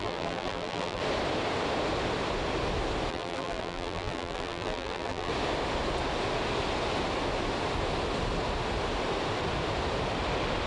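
Ocean surf, a steady and even rush of breaking waves.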